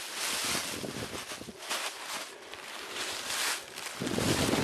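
Wind gusting across the microphone: a rushing hiss that swells and eases irregularly, with low buffeting near the end, then cuts off abruptly.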